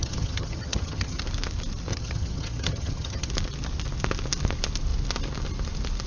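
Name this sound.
fuse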